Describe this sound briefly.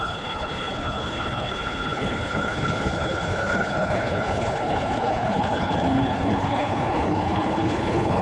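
Osaka Metro 20 series subway train pulling out of the station: a whine from its traction motors rises in pitch as it accelerates, under wheel and rail noise that grows steadily louder.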